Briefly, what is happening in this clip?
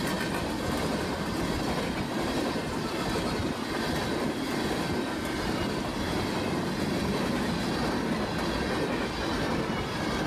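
Empty coal cars of a long freight train rolling past at about 60 mph: a steady rumble of steel wheels on the rails.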